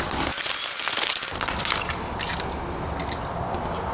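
Packing material crinkling and rustling as hands unpack a cardboard box, with a few sharp crackles in the first two seconds, then quieter handling.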